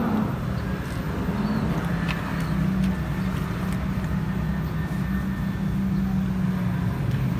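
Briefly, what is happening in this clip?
A motor vehicle engine running steadily close by.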